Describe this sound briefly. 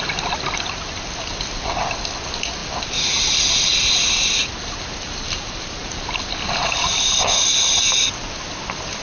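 Scuba diver breathing through a regulator underwater.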